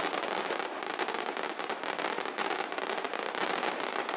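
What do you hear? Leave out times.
Professional aerial fireworks display in a dense barrage: a rapid, continuous stream of bangs and crackling shell bursts.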